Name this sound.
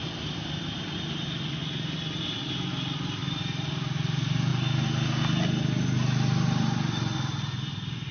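vehicle engine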